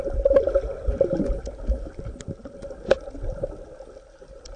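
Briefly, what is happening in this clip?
Water sloshing and splashing close to the microphone, with irregular knocks and a steady hum underneath.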